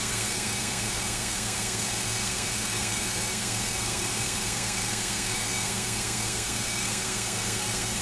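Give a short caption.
Steady electrical hum with a constant hiss, unchanging throughout.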